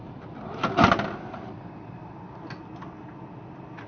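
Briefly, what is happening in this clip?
A VHS cassette pushed into a VCR: a few clicks as the tape goes into the slot.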